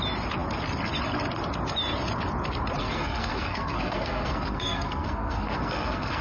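Pond water sloshing and splashing as wet dogs wade out onto a muddy bank, over a steady rushing noise.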